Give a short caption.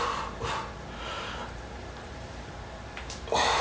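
A man breathing hard while exercising.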